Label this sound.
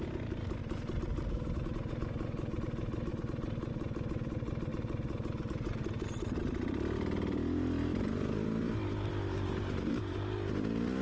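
dirt bike engine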